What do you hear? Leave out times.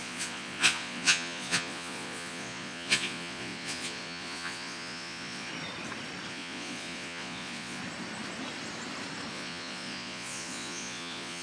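Outdoor ambience with birds chirping and scattered sharp knocks and clicks.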